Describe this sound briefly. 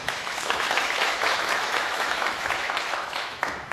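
Audience applauding.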